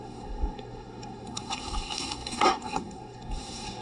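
Light handling of shrink-wrapped merchandise with small faint clicks, and one sharp knock about two and a half seconds in, over a low steady hum.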